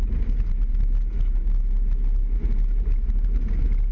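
Nissan Patrol 4WD driving over a rough dirt track: a steady low rumble of engine and tyres, with frequent short knocks and rattles as the vehicle jolts over the bumpy ground.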